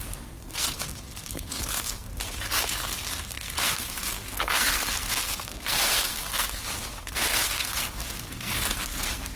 Soundscapes > Nature
Walking On Leaves - London
Walking on slightly wet autumn leaves - London.
footsteps, walking, outdoors, nature, ground, wet-leaves, floor